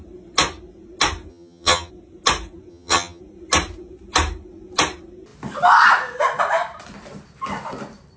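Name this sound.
metronome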